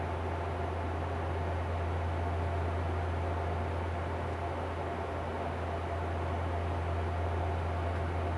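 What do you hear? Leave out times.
Steady cruise noise in the cockpit of a Bombardier Q400 (Dash 8-400): a constant low drone from its two turboprop engines and propellers under an even rush of air.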